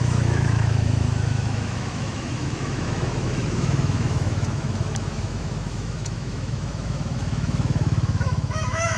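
A rooster crows once near the end, one drawn-out call that rises and falls, over a steady low engine rumble.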